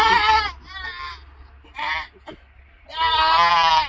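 A man wailing, a loud quavering cry that sounds almost like a bleat. It comes in bursts: one at the start, a short cry about two seconds in, and a long one from about three seconds in.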